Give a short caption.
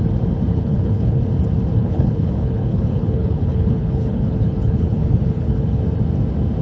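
Cabin noise of an Airbus A321-231 on approach with flaps extended: a steady low roar of airflow and its IAE V2500 turbofans.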